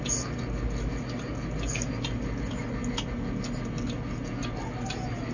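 Lhasa Apso mother dog licking her newborn puppies: a string of soft, wet clicks and smacks.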